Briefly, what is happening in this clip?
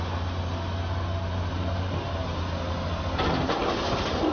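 Large Caterpillar hydraulic excavator's diesel engine running under load with a steady low drone, while its bucket digs and scrapes through blasted rock.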